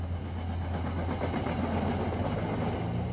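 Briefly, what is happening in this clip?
MBTA Commuter Rail diesel locomotive approaching and passing beneath.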